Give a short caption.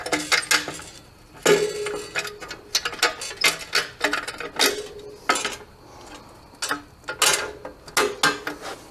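Irregular light metal clicks and clinks as a chrome motorcycle exhaust pipe is handled and its flange worked onto the cylinder studs.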